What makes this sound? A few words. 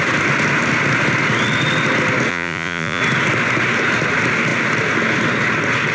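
applause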